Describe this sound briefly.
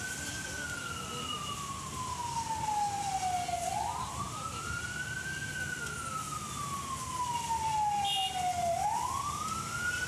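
Fire engine siren wailing in a slow repeating cycle: a quick rise in pitch.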